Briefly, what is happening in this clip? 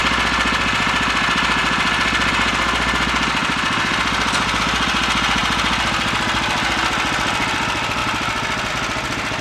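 Woodland Mills portable bandsaw sawmill's gasoline engine running steadily.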